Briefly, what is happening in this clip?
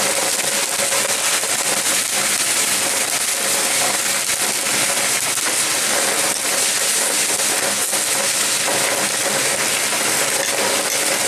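Seafood fideuà broth bubbling and sizzling steadily in a steel paella pan on a gas burner, with metal tongs now and then clicking and scraping against the pan as the seafood is moved.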